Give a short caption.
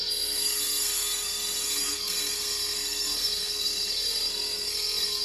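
Wood lathe running with a steady whine while a carbide square cutter, rolled over on its side, shaves the spinning beech.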